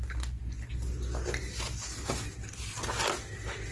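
Paper pages of a ring binder journal being handled and turned: soft rustling with a few light, sharp clicks and taps spread through, over a faint low hum.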